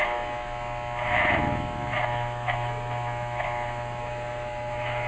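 Corded electric dog clippers running with a steady buzz while shaving fur from a dog's face. The buzz swells briefly several times, most strongly about one and a half seconds in.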